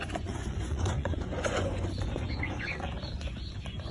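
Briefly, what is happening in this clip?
Cardboard shoebox being handled and set down into loose dirt: light scrapes and small taps scattered through, over a low steady rumble.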